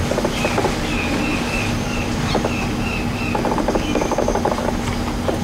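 Outdoor animal sounds: a run of about eight short, evenly spaced high chirps in the first half, with bouts of fast rattling, scratchy clicks, over a faint steady hum.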